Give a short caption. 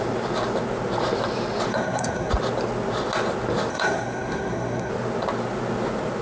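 Small metallic clicks and taps of a mini screwdriver and a tiny M.2 screw as an M.2 SSD is seated and screwed down onto a motherboard, irregular and scattered, over a low steady hum.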